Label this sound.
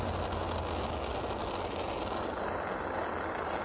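gas torch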